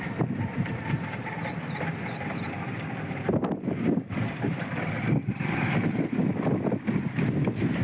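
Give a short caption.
Auto-rickshaw ride.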